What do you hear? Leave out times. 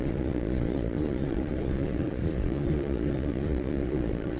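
Outdoor waterside ambience: a steady low rumble.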